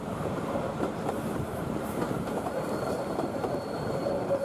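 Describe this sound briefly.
Queensland Rail 2000 class diesel rail motor running over the track, heard from an open carriage window: a steady rumble with clickety-clack from the wheels.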